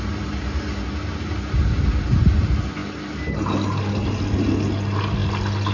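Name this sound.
washing machine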